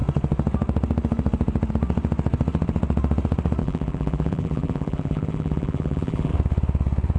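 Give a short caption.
Royal Enfield single-cylinder four-stroke motorcycle running on the move.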